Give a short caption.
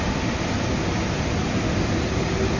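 Commuter train running along the track, heard from inside a passenger coach: a steady rumble of wheels on rail.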